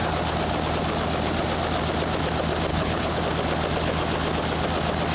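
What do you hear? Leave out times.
Robinson R44 Raven helicopter running on the ground, its Lycoming six-cylinder piston engine and rotor making a loud, steady drone with a fast, even pulsing.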